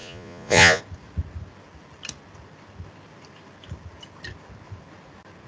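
A person gives one short throat-clearing cough about half a second in, followed by a few faint clicks.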